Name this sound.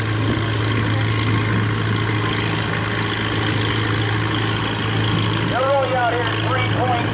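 tractor engine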